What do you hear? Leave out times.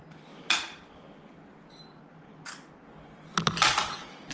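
Footsteps crunching and scuffing over a floor littered with broken glass and debris, with scattered clicks and knocks.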